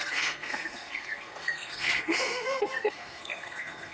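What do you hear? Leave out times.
Small bells jingling and clinking in an uneven rhythm with the sway of a bumpy elephant ride.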